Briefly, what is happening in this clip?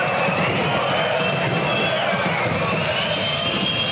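Basketball being dribbled and bouncing on a hardwood court during live play, over continuous arena crowd noise with many voices shouting.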